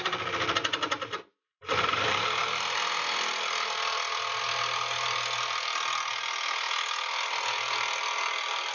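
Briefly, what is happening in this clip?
Milwaukee M18 cordless jigsaw cutting through a bathtub deck, the blade running steadily.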